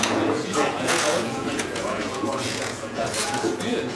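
Voices of people talking in the room, broken by a few sharp knocks of a table-football game as the plastic figures strike the ball and it hits the table.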